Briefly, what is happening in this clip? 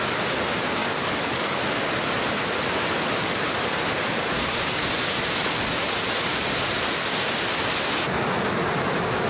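A tall waterfall swollen by heavy rain, with a loud, steady rush of falling water. Its tone shifts suddenly a few times.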